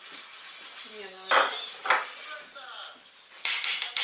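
Cutlery clinking and scraping against plates. There are two sharp clinks about a second and a half and two seconds in, and a bright ringing scrape near the end.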